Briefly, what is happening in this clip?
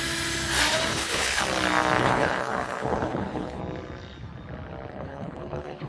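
Electric OMPHOBBY M7 RC helicopter spooling up on its brushless motor, set to a 2050 rpm headspeed.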